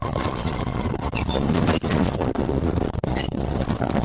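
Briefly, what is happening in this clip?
Singapore MRT train running along the track, heard from inside the car by the doors.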